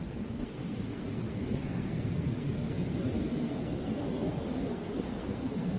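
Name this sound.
ocean surf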